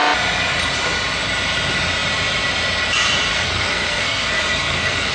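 Robotic weld-bead milling head cutting a steel pipe seam, a pitched machining whine that stops abruptly in the first half second. A steady mechanical rumble with a thin high whine follows, with a brief louder scrape about three seconds in.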